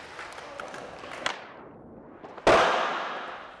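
Skateboard wheels rolling on concrete, then about two-thirds of the way through a single loud, sharp smack of a skateboard landing on the concrete, echoing and dying away over about a second in the large hall.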